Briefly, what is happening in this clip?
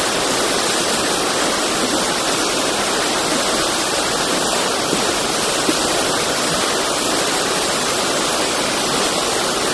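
Steady rushing of a flooded river's fast-flowing water, an even hiss that holds at one level.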